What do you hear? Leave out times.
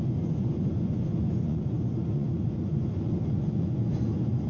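Steady jet cabin noise inside a Boeing 777-300ER in flight, heard beside the wing: the even low rush of its GE90-115B turbofan and the airflow over the fuselage.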